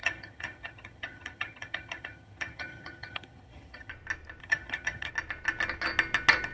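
Motorized bicycle engine's clutch drum gear worked back and forth by hand, its teeth clicking and rattling with a metallic ring, in quick runs with a short pause in the middle and loudest near the end. The ring comes from play in a loose clutch bearing.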